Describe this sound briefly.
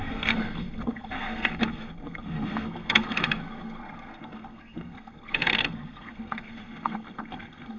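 Water splashing and lapping against the hull of a sailing dinghy under way, with wind buffeting the microphone and scattered knocks and clicks from the boat.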